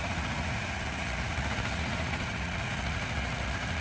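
Farm tractor diesel engine idling steadily, a low even drone.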